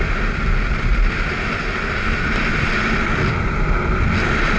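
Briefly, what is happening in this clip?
BMW F650GS motorcycle running steadily along a gravel road, mixed with wind rushing over the camera microphone.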